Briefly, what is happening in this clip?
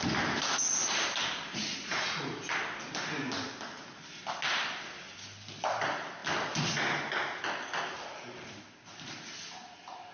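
Shoes squeaking on a sports-hall floor during an indoor ball game, mixed with the thuds of the ball and players' shouts.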